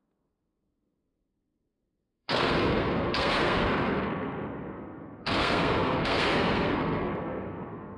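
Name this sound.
pistol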